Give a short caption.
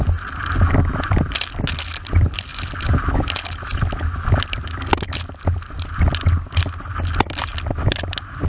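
An 81-litre windsurf wave board planing fast over chop: rushing spray hiss and the hull slapping the waves in quick, irregular knocks, over a steady low rumble of wind on the microphone.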